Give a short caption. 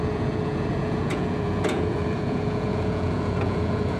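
Hitachi ZX210 hydraulic excavator running steadily while it digs, with its diesel engine and hydraulics under load and a steady whine over the engine.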